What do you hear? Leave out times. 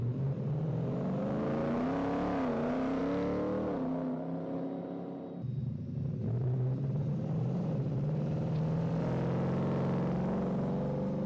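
Ford Raptor's swapped-in 5.0-litre Coyote V8 accelerating hard, its engine note climbing in pitch in repeated pulls and dropping back between them.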